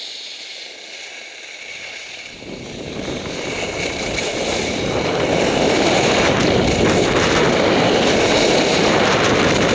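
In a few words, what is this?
wind noise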